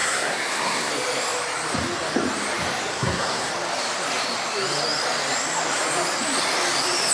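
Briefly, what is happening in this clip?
Several electric RC off-road cars racing on an indoor track, their motors whining and rising and falling in pitch as they speed up and brake, over a noisy hall background. Occasional short knocks among the whines.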